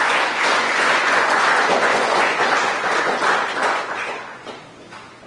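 Audience applauding, with the clapping dying away about four to five seconds in.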